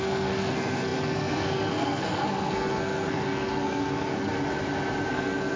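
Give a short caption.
LPG-fired annealing furnace running, its burners and combustion air blower giving a loud, steady drone with a steady hum-like tone held throughout.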